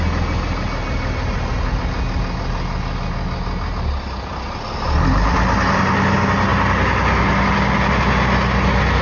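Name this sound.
truck engine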